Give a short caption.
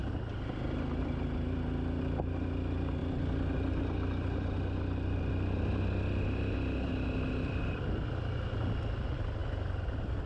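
Honda XR150L's single-cylinder engine running while under way.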